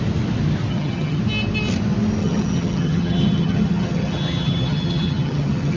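Dense road traffic of cars, motorcycles and rickshaws, with engines running steadily, and short horn toots about one and a half seconds in and again around four and a half seconds in.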